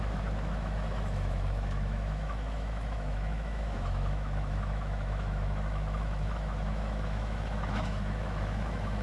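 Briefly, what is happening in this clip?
Diesel engines of a small crawler bulldozer and a tracked excavator running steadily while the dozer pushes dirt, with small shifts in the engine note.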